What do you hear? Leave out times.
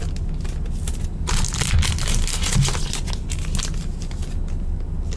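Hands handling trading cards and tearing open foil card-pack wrappers.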